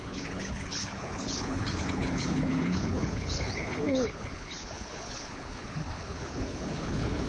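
Water rushing and churning around a circular river-rapids raft as it drifts down the ride channel, a steady wash, with short high chirps in the first few seconds.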